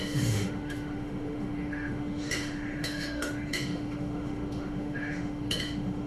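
Metal tongs clinking against stainless-steel serving dishes as slices of steak are picked up and laid down, a handful of scattered clinks over a steady low hum.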